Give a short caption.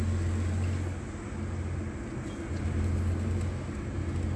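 A car driving on the road, heard from inside the cabin: a steady low engine and road drone that swells and eases several times.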